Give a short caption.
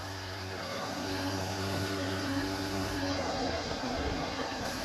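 Drilling rig's engine running steadily at a fixed speed.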